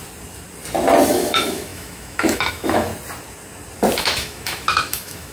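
Serving spoon scooping stew out of a cooking pot and onto a plate, knocking and scraping against the pot: a handful of short, separate clinks and scrapes.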